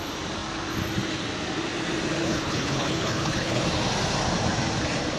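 A motor vehicle's engine running steadily, heard as a low hum over general street noise and swelling slightly in the middle; a single sharp knock right at the start.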